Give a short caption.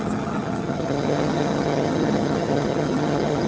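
Skid loader engine running steadily, powering the hydraulic motor of a custom net-winding attachment as it slowly winds bird netting onto a PVC tube.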